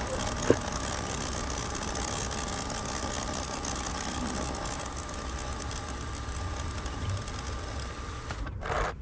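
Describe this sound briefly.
Benchtop milling machine running, a high-speed-steel fly cutter facing an aluminium part: a steady machine hum with several held tones over the cutting noise.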